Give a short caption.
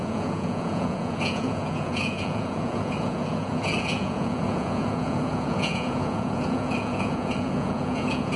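Scania DC9 five-cylinder diesel of a Scania K230UB city bus pulling steadily under load, heard from inside the cabin.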